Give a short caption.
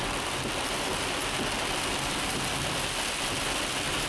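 Heavy rain pelting a car's roof and windshield, heard from inside the cabin, a steady hiss over the low hum of the car's engine and road noise.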